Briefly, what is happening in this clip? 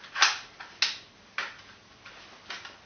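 Mechanical handling of a WE SMG 8 (MP7 replica) gas blowback airsoft gun: a string of sharp clicks and short sliding clacks as its retractable stock is pulled out and pushed back and latched.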